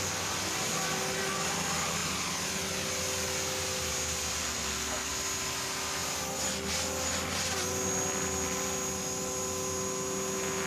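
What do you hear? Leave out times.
CopterX CX500 electric 500-size RC helicopter in flight: its 1600kv brushless motor whines steadily under the buzz of the main and tail rotors.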